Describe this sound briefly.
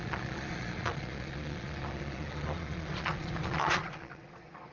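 Tilt-and-load flatbed tow truck's engine running with a steady hydraulic whine while the tilting deck and winch are worked to load a 20 ft steel shipping container, broken by loud metal clanks and bangs.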